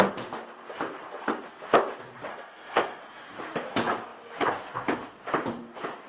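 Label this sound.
workout impacts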